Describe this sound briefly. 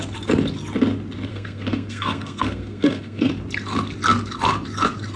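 A person chewing and crunching clear ice cubes.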